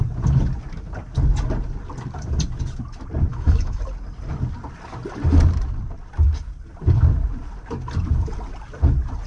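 Clicks and knocks of fishing tackle being handled as a lead weight is swapped on the rig, over irregular low thumps, in a small boat at anchor.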